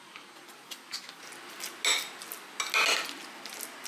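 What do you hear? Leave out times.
Metal fork clinking and scraping against a glass bowl as it mashes boiled eggs, in quick irregular taps.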